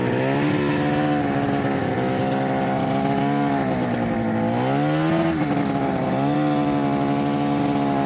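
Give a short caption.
Arctic Cat ZR snowmobile's two-stroke engine running under way, its pitch wavering with the throttle.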